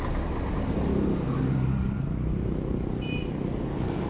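Road traffic heard from a moving bicycle: a steady low rumble, with a motor vehicle's engine hum passing between about one and two and a half seconds in. A brief high beep sounds about three seconds in.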